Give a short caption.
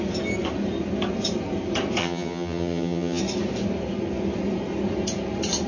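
A steady low hum of running workshop equipment, with scattered light metal clinks as small hand-forged tongs are handled at the anvil.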